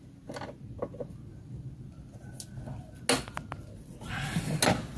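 12 mm ring spanner working a tight seat-mounting bolt, with faint metal clicks and two sharper clicks a second and a half apart.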